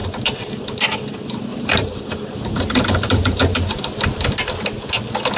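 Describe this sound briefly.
Irregular metallic clicks and clinks as a headlight retaining ring and its screws are handled and driven in with a screwdriver.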